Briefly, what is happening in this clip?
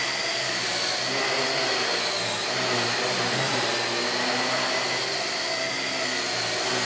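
Blade Nano CP X micro RC helicopter flying: its small electric motors whine and its rotors buzz steadily. The pitch wavers slowly up and down.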